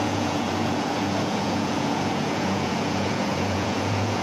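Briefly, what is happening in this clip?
BHEL-built steam turbine and its turbine-hall machinery running: a steady, loud rushing noise over a low hum that wavers slightly in strength.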